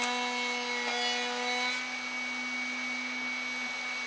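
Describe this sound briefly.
Router running on a router table, spinning a 45-degree lock miter bit, with a steady high motor whine and the rasping of boards being fed through the cut.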